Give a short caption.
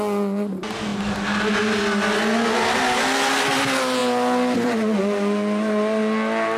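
Peugeot 106 competition car's engine revving hard and dropping back repeatedly as it is driven flat out through gear changes and tight turns, with tyres squealing at times. The sound breaks off abruptly several times and picks up again at a different pitch.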